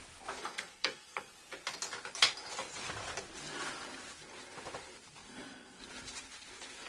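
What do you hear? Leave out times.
Irregular clicks, knocks and rustling from handling a handheld inspection camera and its probe cable close to the recording microphone.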